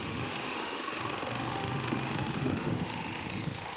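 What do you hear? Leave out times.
Mahindra Yuvo 575 DI tractor engine running as it drives the hydraulic tipper, lifting the loaded trailer bed to dump soil.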